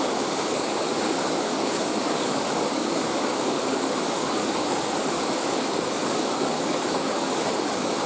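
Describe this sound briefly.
Steady rush of a waterfall.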